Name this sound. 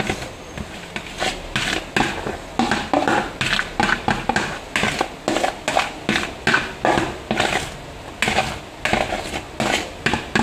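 spatula scraping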